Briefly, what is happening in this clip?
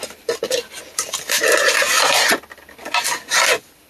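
Plastic and cardboard packaging of HeroClix booster packs being handled and opened: crinkling and rustling broken by several sharp clicks and taps as the plastic figures and trays are knocked about.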